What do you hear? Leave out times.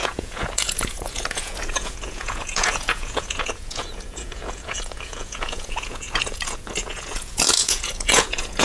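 Close-miked chewing of food with crunching bites, the ASMR sound of a mukbang.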